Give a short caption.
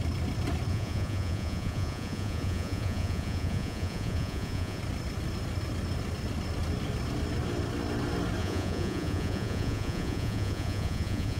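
Small hatchback's engine running at low revs with a steady low hum while the car creeps back and forth in a tight parking space.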